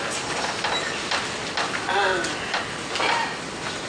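About seven sharp clicks at irregular intervals, with a short vocal sound about two seconds in.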